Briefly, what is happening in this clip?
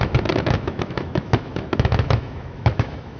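Fireworks finale: a dense, continuous barrage of aerial shell bursts.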